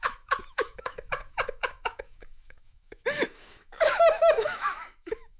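People laughing: a quick run of short, breathy laugh pulses, then a few louder voiced "ha-ha" bursts a little past the middle.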